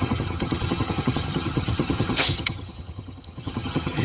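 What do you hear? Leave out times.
An engine idles with a steady, rapid throb.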